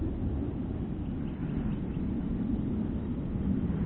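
Steady, uneven low rumbling noise of wind on an outdoor camera microphone.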